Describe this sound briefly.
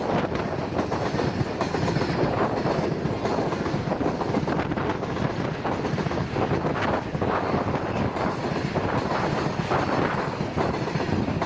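Freight train of tank wagons rolling past close by: a steady rumble of wheels on rails with rapid, irregular clacking.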